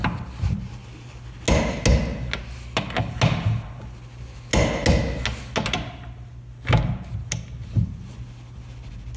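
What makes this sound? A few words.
torque wrench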